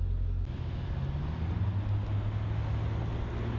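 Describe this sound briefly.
Cars, mostly Audis, driving off and accelerating away one after another, engine notes rising through the revs and falling back in several pulls.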